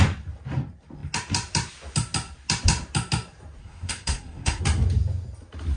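A quick, irregular run of light clicks and taps, thickening about a second in, from small furniture-assembly parts being handled and fitted, with a few dull knocks.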